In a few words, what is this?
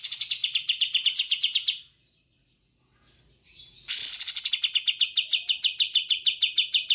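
bulbul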